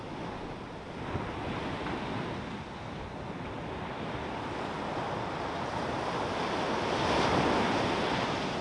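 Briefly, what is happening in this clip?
Small Pacific Ocean waves breaking and washing up a sandy beach, the surf rising and falling in irregular surges.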